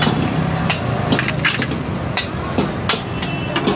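Metal tongs clinking and scraping against a steel tray and a wire grill basket of barbecued chicken, in sharp, irregular metallic clicks.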